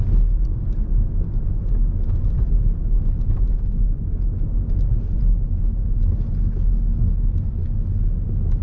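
Steady low rumble of a car driving, road and engine noise, with a few faint light ticks over it.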